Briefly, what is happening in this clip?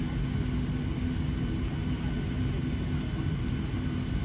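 Steady low rumble with a constant hum inside a Boeing 737-700 cabin parked at the gate, the air conditioning running before engine start.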